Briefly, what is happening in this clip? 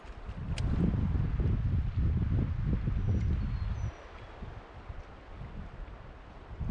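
Wind gusting across the microphone.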